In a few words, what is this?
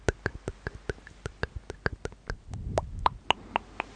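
clicks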